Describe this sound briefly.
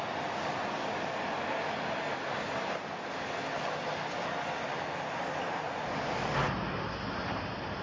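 Caterpillar 352 hydraulic excavator with its 12.5-litre Cat C13 diesel running under load as it swings and works its bucket, a steady mechanical drone.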